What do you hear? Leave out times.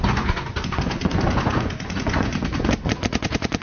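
Paintball markers firing during a game: scattered shots over a noisy background.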